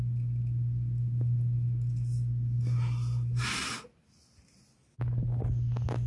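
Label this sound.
soldering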